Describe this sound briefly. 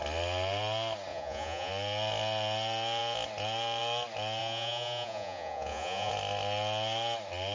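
Stihl MS 070 two-stroke chainsaw running in a cut, its engine speed falling and rising over and over as the chain bogs and recovers.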